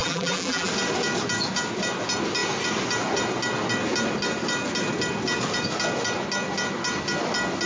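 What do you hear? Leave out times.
RACO mechanical crossing bell ringing with rapid, even strokes, over the steady rumble of a freight train's covered hopper cars rolling past on the rails.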